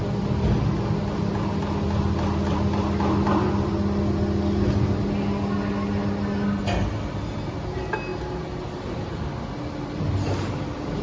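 240-ton injection molding machine running through its cycle: a steady low hum under load for about seven seconds, which drops away with a click. A few more clicks follow, then a brief hiss near the end.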